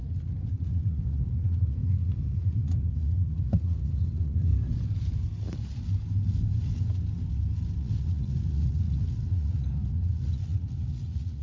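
Steady low rumble of a car driving, heard from inside the cabin, with a couple of brief knocks about three and a half and five and a half seconds in.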